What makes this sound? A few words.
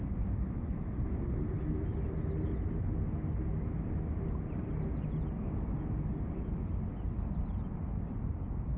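cast net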